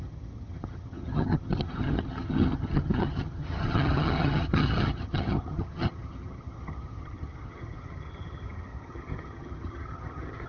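Wind on the microphone, with a few seconds of louder rustling and clicks around the middle. Later the steady hum of a distant motorboat engine comes in.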